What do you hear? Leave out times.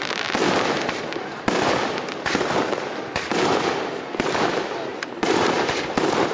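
Aerial fireworks display.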